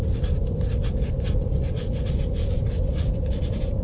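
Pen scratching on paper in quick, irregular strokes, faint over a steady low hum.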